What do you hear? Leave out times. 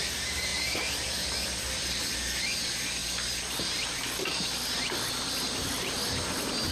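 Insects chirring steadily.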